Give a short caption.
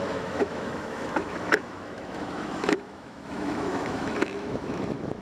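Riding noise on a bicycle-mounted camera: a steady rush of wind and road noise with frequent knocks and clicks.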